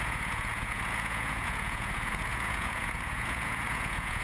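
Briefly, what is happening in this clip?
Briggs & Stratton Animal single-cylinder four-stroke kart engine running hard and steadily as the racing kart laps, with a constant rush of wind noise over the onboard microphone.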